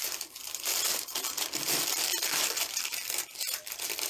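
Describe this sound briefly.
Clear plastic bag crinkling and rustling continuously as hands handle a bagged jewelry set.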